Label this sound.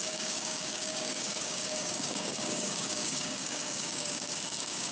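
water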